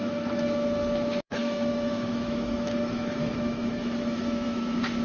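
A steady mechanical hum holding two even tones, broken by a brief gap of silence about a second in, with a faint click or two.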